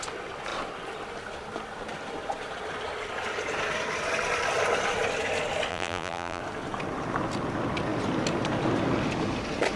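A vehicle passing by: a rushing noise that swells and sinks in pitch as it goes by. There is one sharp click about nine and a half seconds in.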